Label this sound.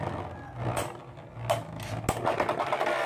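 spinning top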